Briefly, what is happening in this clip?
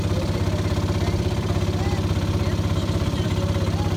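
Motorboat engine running steadily with a fast, even knock.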